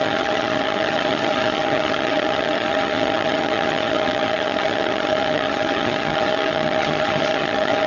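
Steady low hum with a thin constant whine, broken once near the end by a single short, sharp click.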